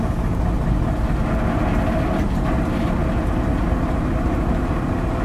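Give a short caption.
Diesel engine of a Mitsubishi Fuso self-loader truck idling steadily.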